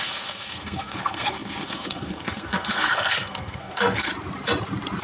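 Plastic waste burning in a small biomass stove, with scattered crackles and clicks and a few sharper knocks as metal tongs push a plastic bag down into the burner.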